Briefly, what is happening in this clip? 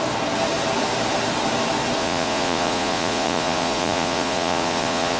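Steady fan-like hum and hiss, with a few faint steady tones in it and no other events.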